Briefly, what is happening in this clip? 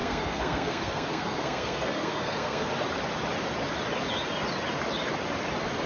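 Steady rush of river water, an even, unbroken hiss of flowing water.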